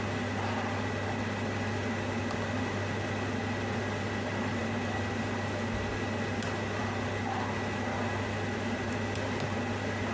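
Induction hob running with a steady hum and a faint high whine. A spoon stirring sauce in a frying pan gives a few light clicks against the pan in the second half.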